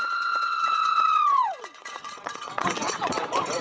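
A spectator's long, high-pitched cheering scream, held on one note and then sliding down in pitch and stopping about two seconds in. Then a mix of several sideline voices shouting and cheering.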